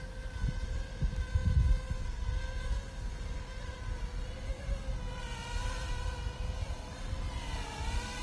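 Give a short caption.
JME quadcopter drone's propellers buzzing with a steady multi-tone hum.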